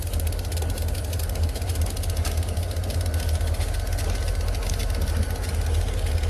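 Diesel locomotives of a New England Central freight train running, a steady low engine drone.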